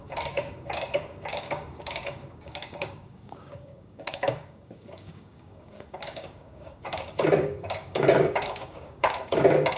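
Ratcheting tap handle clicking in short runs as a Helicoil thread tap is worked back and forth, cutting a new thread in a soft aluminium cylinder head, with a pause of about two seconds midway.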